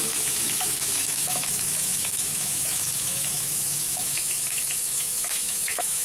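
Chopped garlic sizzling in hot oil in a non-stick kadai: a steady hiss with scattered small pops, while a wooden spatula stirs it.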